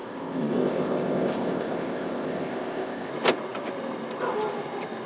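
Car rolling at walking pace: a low motor hum for about two seconds, then a single sharp click near the middle. A steady high insect trill runs underneath.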